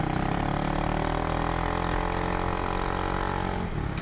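Kymco Xciting S 400i maxi scooter's engine, running through an aftermarket Orion carbon-tip exhaust at steady throttle. Its pitch sags a little, and the engine eases off about three and a half seconds in.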